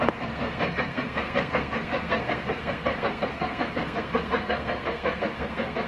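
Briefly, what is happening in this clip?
GWR Castle Class four-cylinder 4-6-0 steam locomotive 5043 Earl of Mount Edgcumbe pulling away with a train of empty coaches.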